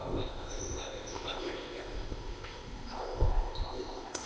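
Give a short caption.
Futsal game sounds in a large sports hall.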